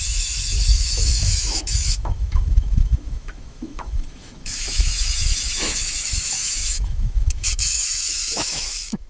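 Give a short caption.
Fly reel's drag buzzing as a hooked trout runs and pulls line off the spool.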